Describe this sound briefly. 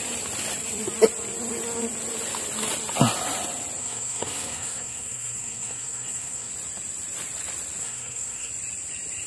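A steady high-pitched drone of insects in the vegetation.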